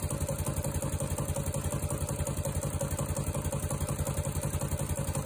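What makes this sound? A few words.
tiller engine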